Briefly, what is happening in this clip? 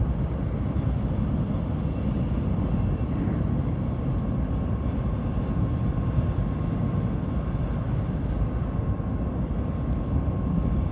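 Steady low rumble of distant ship and port machinery.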